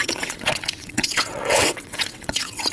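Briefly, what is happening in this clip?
Close-miked slurping of spicy ramen noodles.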